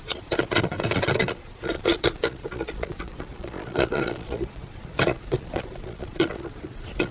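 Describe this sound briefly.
Metal clinks, taps and clicks as parts and a socket tool are worked on a cast-iron coffee grinder during reassembly.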